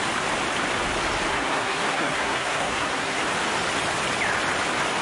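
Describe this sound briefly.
Steady rushing of river water pouring over a weir.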